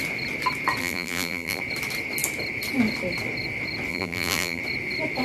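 Crickets chirping: one steady high trill, with a second higher chirp pulsing about five times a second, and a few faint clicks.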